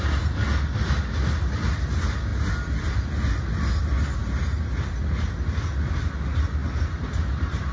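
Freight cars of a CSX mixed freight train rolling past: a steady low rumble with a fast, regular clickety-clack of steel wheels over rail joints.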